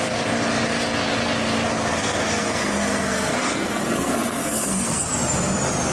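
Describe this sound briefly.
Turbo-diesel pickup engine running hard under full load while dragging a weight-transfer pulling sled.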